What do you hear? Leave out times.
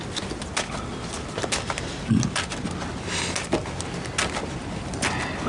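Sleeved trading-card deck being shuffled by hand.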